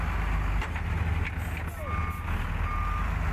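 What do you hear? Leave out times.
Heavy truck's diesel engine running close by with a steady low rumble.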